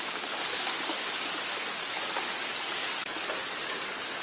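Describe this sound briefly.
Steady rain falling on a pond's surface and on garden foliage: a dense, even patter with small sharp drop ticks.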